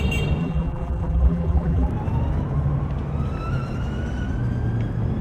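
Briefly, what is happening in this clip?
Steady low rumble of city street traffic.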